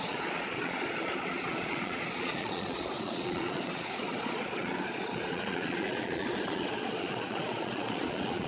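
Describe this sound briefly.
Mountain waterfall rushing steadily as it plunges down a narrow rock gorge: a continuous, loud hiss of falling water.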